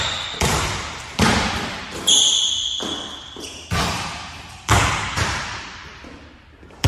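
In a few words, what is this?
basketball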